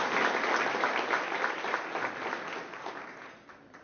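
Audience applauding, a dense patter of many hands clapping that holds loud for about three seconds and then dies away.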